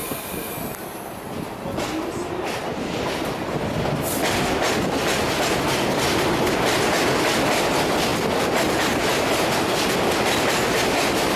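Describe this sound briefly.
Vintage R33 subway cars pulling out along elevated track, steel wheels clattering over rail joints as the train picks up speed.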